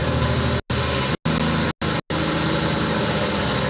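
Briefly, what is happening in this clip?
Drone guitar.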